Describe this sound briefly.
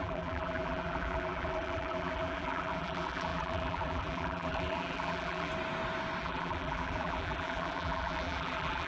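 Jet airliner sound at an airport.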